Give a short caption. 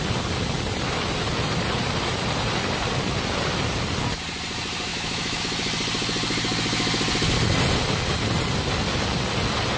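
Sawmill vertical band saw running and ripping a wooden slab that is fed through by hand, a steady machine hum under a broad hiss.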